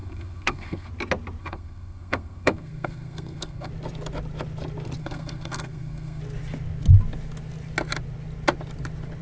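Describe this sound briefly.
Screwdriver and hands working the plastic gauge-cluster bezel of a 1992–95 Honda Civic dash: scattered small clicks and light rattles as its screws are backed out.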